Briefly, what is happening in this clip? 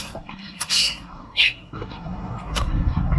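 Farmyard poultry squawking in several short calls.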